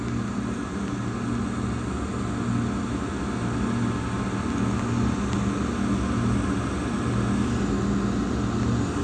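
A steady low mechanical hum, a little louder from about two and a half seconds in.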